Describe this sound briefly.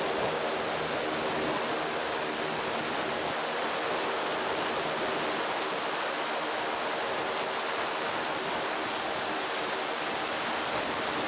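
Aircraft engines running on the ground: a steady rushing noise with a low hum and a faint high whine.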